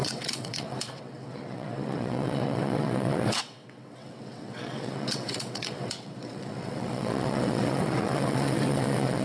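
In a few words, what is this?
air rifle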